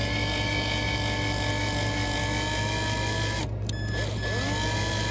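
Cordless drill driving a screw through a metal mounting bracket into the van roof. Its motor whine rises as it spins up and then holds steady for about three and a half seconds. It stops briefly, then comes back as a shorter burst near the end.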